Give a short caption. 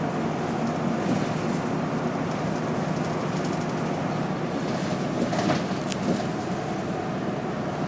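City bus driving, heard from inside the passenger cabin: a steady engine hum and road noise.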